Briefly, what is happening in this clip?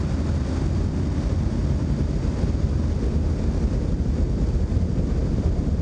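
A steady low rumble of road traffic.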